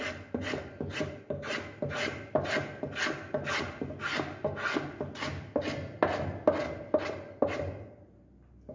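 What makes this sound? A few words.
sanding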